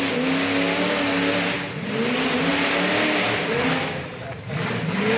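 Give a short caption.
Tube-frame rock buggy's engine revving hard and repeatedly under load as it climbs a steep dirt hill.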